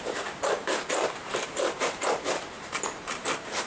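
Scissors snipping through paper in a run of short, faint cuts, about two or three a second.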